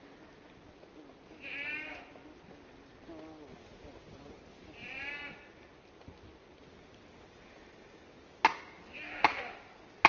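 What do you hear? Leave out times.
Sledgehammer driving a stake into the ground.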